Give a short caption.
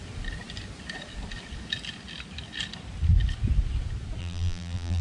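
Outdoor ambience: scattered bird chirps and short clicks.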